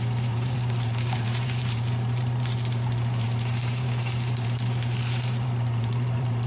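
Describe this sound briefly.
Tomato wedges, dried ancho chiles and onion sizzling in oil in a nonstick frying pan as they toast.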